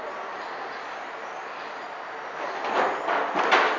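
Electric 1/10-scale RC touring cars racing, a steady mixed whine of brushless motors and drivetrains. It grows louder about two and a half seconds in as a car passes close.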